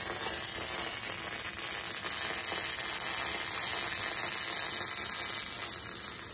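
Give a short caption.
Robotic MIG welding arc burning along a seam in sheet steel.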